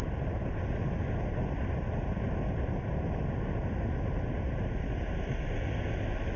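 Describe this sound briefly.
Car driving on a paved road: steady road, tyre and engine noise, mostly low in pitch, with no changes.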